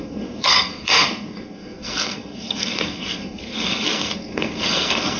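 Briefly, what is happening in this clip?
Thin plastic bag crinkling and crackling as it is handled.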